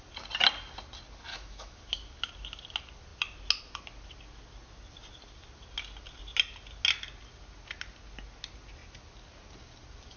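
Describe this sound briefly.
Plastic LEGO DUPLO bricks clicking and clattering as they are handled, pulled apart and snapped together.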